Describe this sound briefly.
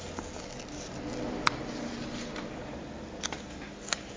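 Glossy stickers being peeled off their backing sheet and pressed and rubbed down onto paper by hand: scattered crinkles, crackles and sharp little clicks of paper and sticker film, over a faint steady hum.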